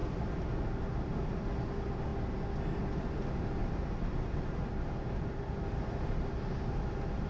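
Steady noise inside a lorry's cab at motorway speed: engine drone with tyre and wind noise and a steady hum.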